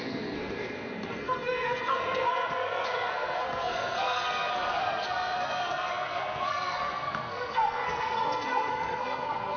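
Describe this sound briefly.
Live basketball game sound in a large, nearly empty hall: players and benches calling out, a basketball being dribbled and sneakers squeaking on the hardwood, all echoing in the hall.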